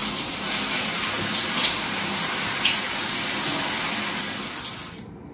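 Handheld shower head spraying water onto hair, a steady rush of running water with a few brief splatters, cutting off abruptly about four and a half seconds in.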